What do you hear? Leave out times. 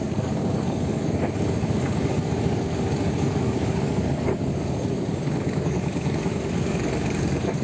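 An outrigger fishing boat's engine running steadily under way, with wind on the microphone and water rushing past the hull.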